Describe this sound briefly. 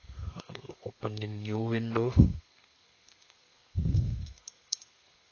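Scattered computer mouse and keyboard clicks, with a man's voice making a drawn-out hesitation sound and a brief murmur between them.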